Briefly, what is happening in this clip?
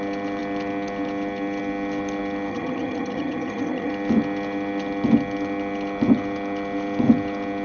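Warco lathe running with a steady hum.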